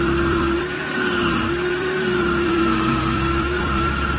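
Parkside mini wood lathe's motor running at speed, a steady whine that wavers slightly in pitch as a chisel cuts into the spinning wood.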